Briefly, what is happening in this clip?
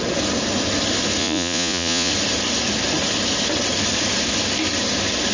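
Chicken pieces sizzling as they fry in a nonstick frying pan.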